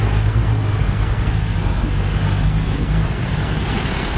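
Jeep engines running at low revs as the jeeps crawl through a shallow rocky stream, a steady low rumble with water rushing and splashing around the wheels.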